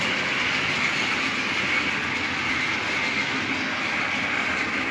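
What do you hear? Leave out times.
Model trains running on a model railway layout's track, a steady rolling noise with no breaks.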